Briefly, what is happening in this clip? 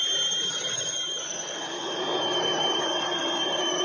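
Electric motors of radio-controlled scale crawlers whining steadily at a high pitch.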